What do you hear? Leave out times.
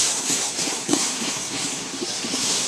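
Wind buffeting the microphone of a handheld camera on a snowboard run downhill, over the steady hiss and scrape of the board on snow. Scattered short knocks come from the board hitting bumps.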